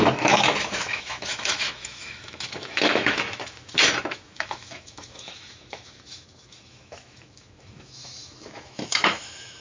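Irregular clicks and clatters of small hard parts and tools being handled on a tabletop, busiest about half a second in, with sharp knocks around two and a half and three and a half seconds in and again near the end.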